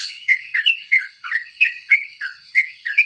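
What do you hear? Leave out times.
Yellow-vented bulbul singing.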